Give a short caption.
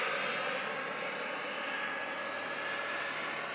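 Radio-controlled scale Lama helicopter in flight: a steady whine from its engine and rotors.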